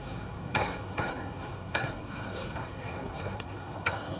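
Spatula stirring dried karandi shrimp while they dry-roast in a nonstick kadhai: several uneven scraping strokes against the pan with the dry rustle of the shrimp being tossed.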